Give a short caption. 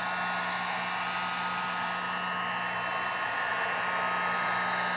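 Heat gun running steadily, blowing hot air along a laptop's plastic display bezel to soften the adhesive that holds it. Its fan whine is steady.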